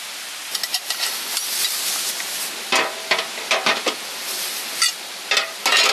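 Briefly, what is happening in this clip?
A plastic bag and a foil snack bag crinkling and rustling as they are handled.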